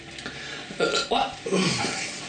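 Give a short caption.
Handling noise from the removed drain pump motor parts of a Miele W933 washing machine.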